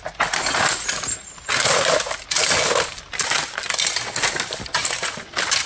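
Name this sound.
hoe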